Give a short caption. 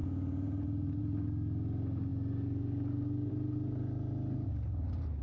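Kawasaki Vulcan 900 Classic's V-twin engine running steadily while riding.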